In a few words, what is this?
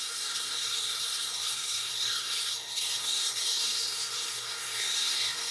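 woodworking machine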